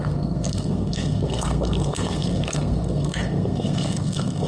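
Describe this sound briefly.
Close-up eating sounds: fingers mashing and mixing rice with chicken curry on a steel plate, with mouth chewing.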